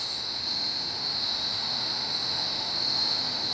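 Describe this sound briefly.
Steady chorus of crickets: a continuous high trill.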